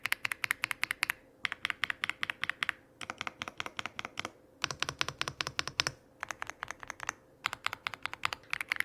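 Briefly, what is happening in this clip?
Aula F99 mechanical keyboard with lubed linear switches being typed on.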